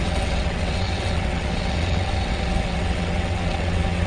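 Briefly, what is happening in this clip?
Wood lathe running with a steady motor hum.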